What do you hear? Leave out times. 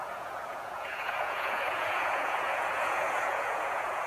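Steady rushing noise with no distinct tone.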